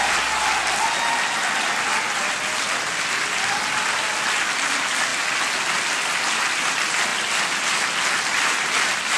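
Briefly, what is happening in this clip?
Concert audience applauding after the show.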